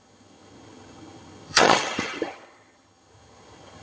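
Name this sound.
rifle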